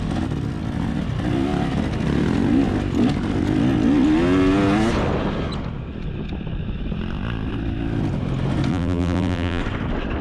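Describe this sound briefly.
Dirt bike engine on a trail ride, revving up and easing off over and over as the throttle opens and closes.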